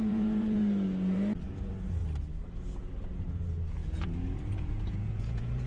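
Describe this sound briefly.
Off-road 4x4's engine heard from inside the cab as it crawls a muddy track, revving up and easing off several times.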